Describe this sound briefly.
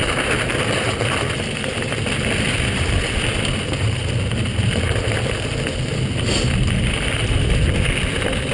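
Downhill mountain bike rolling fast over a loose, rocky dirt trail.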